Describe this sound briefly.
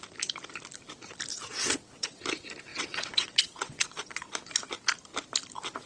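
Close-miked eating: crunchy bites and steady chewing of green onion kimchi, made up of many quick, irregular wet clicks and crunches, with a few louder bites along the way.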